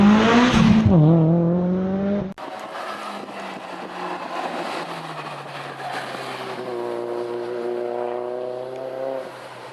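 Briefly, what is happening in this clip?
Rally car engine at full throttle, its pitch climbing and falling again and again as it revs up, shifts and lifts for the bends.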